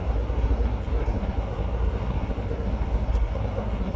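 A car engine idling, giving a steady low rumble.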